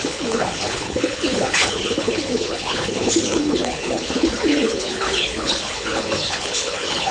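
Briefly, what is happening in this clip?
Many caged birds calling together.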